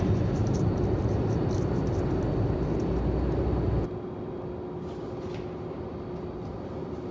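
Steady background rumble with a faint constant hum, like room tone with traffic outside, that drops suddenly to a quieter level about four seconds in and comes back up near the end, with a few faint ticks.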